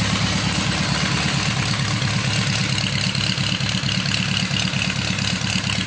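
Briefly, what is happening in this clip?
A 1917 Henderson inline four-cylinder motorcycle engine running steadily.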